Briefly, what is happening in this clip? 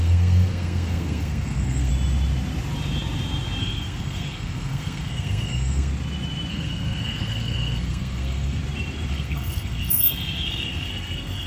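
Road traffic at night.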